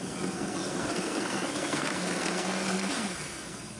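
Vitamix blender motor running loudly, puréeing soft simmered apricots and apple juice into a thick syrup; about three seconds in the motor winds down with a falling pitch as it is switched off.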